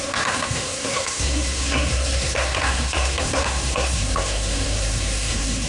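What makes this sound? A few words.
frying pan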